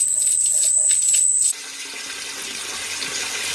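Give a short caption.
Water pouring from a hose pipe and splashing into the shallow water of a filling pool, in short cuts of differing loudness.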